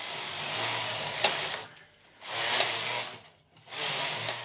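Carriage of a Brother 950i knitting machine, weaving brushes fitted, sliding across the needle bed and knitting three rows back and forth: a rasping, whirring run of the carriage over the needles for each row, the first pass longer, with a sharp click about one and a half seconds in.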